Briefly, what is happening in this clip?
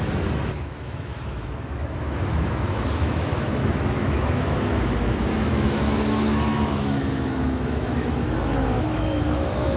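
Street traffic: car and motorcycle engines running and passing on a city avenue, with a steady low engine rumble.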